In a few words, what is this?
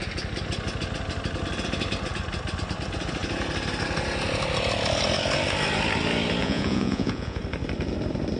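dirt bike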